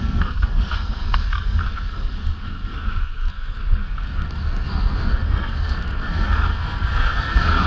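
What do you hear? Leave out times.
Wind buffeting the microphone of a downhill skier's action camera, a heavy fluttering rumble, with skis hissing and scraping over groomed snow that swells and fades as the skier turns.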